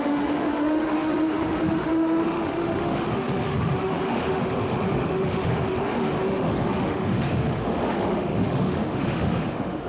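Prague metro train pulling out of the station and speeding up: a motor whine rising slowly in pitch over the rumble and clatter of wheels on the rails. The noise eases slightly near the end as the last car goes past.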